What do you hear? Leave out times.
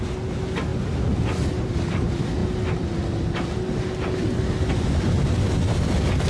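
Wind buffeting the microphone and water rushing along the hull of a sailboat under way, with a steady hum underneath.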